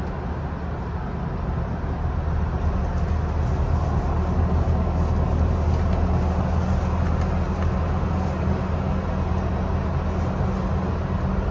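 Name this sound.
car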